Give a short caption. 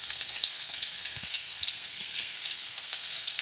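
Crushed garlic, pounded with its skin on, sizzling in hot tempering oil with fennel and urad dal in a kadai.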